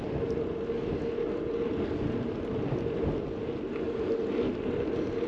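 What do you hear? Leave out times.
Steady wind and rolling noise from riding a bicycle, with a constant low hum underneath.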